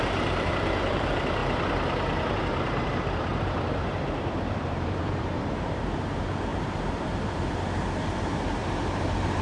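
Steady low rumble of parked diesel semi trucks idling, with an even wash of noise over it.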